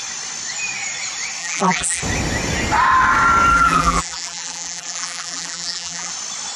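A fox call played once: a noisy cry about two seconds long with a pitched note that falls away at its end, starting about two seconds in, over a faint outdoor background of high chirps.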